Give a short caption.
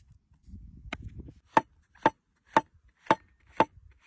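Knife chopping vegetables on a wooden cutting board.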